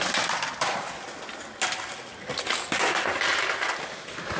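A run of sharp clicks and knocks with scraping clatter in between, the loudest single knock about three seconds in.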